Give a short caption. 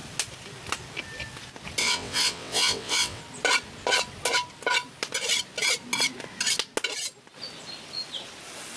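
A metal utensil beating pancake batter in a bowl.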